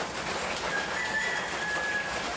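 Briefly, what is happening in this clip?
Rain drumming steadily on a corrugated metal roof, a dense even patter.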